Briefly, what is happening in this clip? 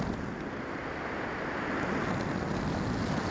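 Air rushing over the onboard camera of a Firstar 2000 V2 FPV glider in flight.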